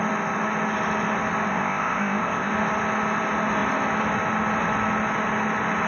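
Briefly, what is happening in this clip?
Diesel engine of a Doosan 500LCV excavator running steadily at idle, with a steady hum.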